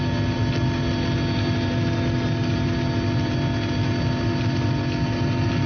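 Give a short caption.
Steady drone of an aircraft's engines heard from on board, several fixed tones over a low hum, unchanging throughout.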